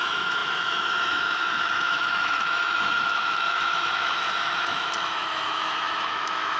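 Sound decoder in an N gauge Class 251 Blue Pullman model running on the layout, playing diesel engine sound through its small speaker as a steady whirring hum with a high whine. It grows a little louder as the train passes and eases off later.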